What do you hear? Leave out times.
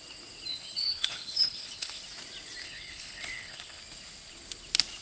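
Outdoor garden ambience.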